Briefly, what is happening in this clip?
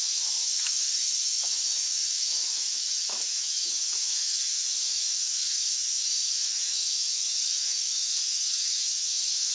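Steady high-pitched drone of cicadas in the shoreline trees.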